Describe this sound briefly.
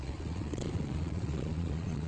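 Steady low rumble of a moving road vehicle, engine and road noise.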